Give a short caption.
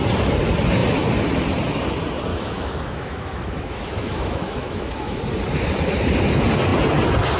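Sea waves breaking and washing up a shingle beach.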